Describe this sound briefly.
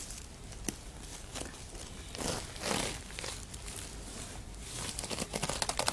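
Irregular rustling and crinkling close to the microphone, with scattered scratchy scrapes and a low rumble underneath.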